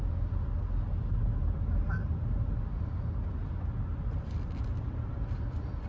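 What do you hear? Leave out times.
Steady low road rumble of a moving vehicle, even throughout.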